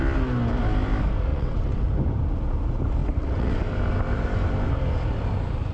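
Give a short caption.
Yamaha R15 V4's 155 cc single-cylinder engine running under way, with a dense rumble and rattle from the tyres on a rough gravel road.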